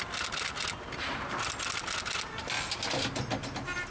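Rapid, irregular clicking of keys being typed, several strokes a second with a short pause about a second in.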